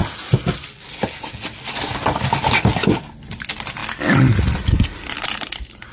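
Foil trading-card packs crinkling as they are handled, with scattered short crackles.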